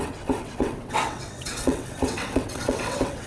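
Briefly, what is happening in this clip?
Chef's knife slicing tomato into long thin julienne strips on a wooden cutting board.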